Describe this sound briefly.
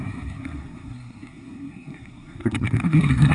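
Scuba diver breathing through a regulator underwater, heard through a GoPro's waterproof housing. Each inhale through the regulator hisses and each exhale is a low bubbling rumble, over a few slow breaths.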